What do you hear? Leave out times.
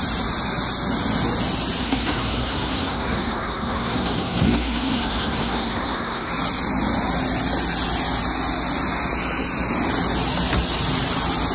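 Carpet-cleaning machine running steadily with a constant rushing noise, broken by a few sharp knocks.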